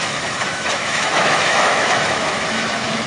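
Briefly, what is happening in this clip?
Komatsu HD785-5 rigid dump truck's V12 diesel running as it reverses.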